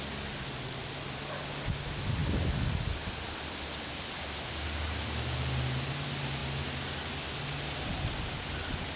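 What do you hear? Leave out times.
Strong wind blowing, rushing through the tree's leaves and buffeting the microphone.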